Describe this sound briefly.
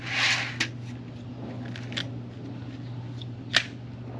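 Handling noise from a Raymarine wheel pilot's drive ring and a boat steering wheel as they are fitted together.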